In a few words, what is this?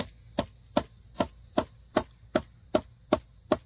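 hammering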